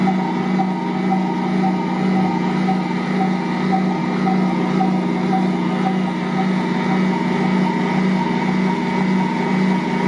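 Ankarsrum Assistent Original stand mixer running steadily while kneading a large bread dough: its rotating stainless steel bowl drives the dough round against the dough roller. It gives a steady motor hum with an even, regular pulse.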